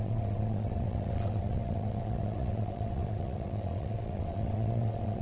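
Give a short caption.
Inside a NABI 42-BRT transit bus under way: the engine and drivetrain run with a steady hum and whine.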